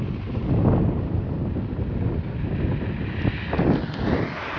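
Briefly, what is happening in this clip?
Wind buffeting the microphone of a camera on a moving bicycle, in uneven gusts.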